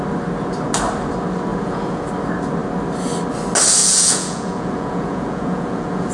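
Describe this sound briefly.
Steady hum of a CNC mill and shop machinery, broken by short bursts of compressed-air hiss from the mill.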